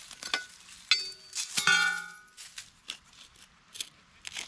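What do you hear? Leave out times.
Shovel digging in soil: repeated scraping, chopping strikes and crunching.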